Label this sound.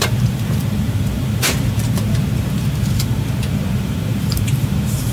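card sleeves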